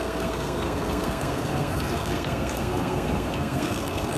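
Water poured in a thin, steady stream from a plastic measuring cup into a pan of fish and cut potatoes, trickling and splashing softly.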